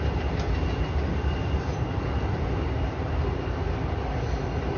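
Oreo-filled dough frying in oil on a gas stove with the flame turned low: a steady low rumble under a fainter sizzling hiss.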